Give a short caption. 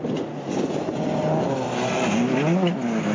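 Rally car engines at full throttle, several cars in turn: the revs climb and drop again and again with gear changes and lifts off the throttle as each car comes past.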